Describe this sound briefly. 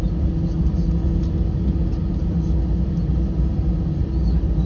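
Steady low rumble inside the cabin of an Airbus A320 rolling on the ground just after landing, with a steady engine hum and a few faint ticks.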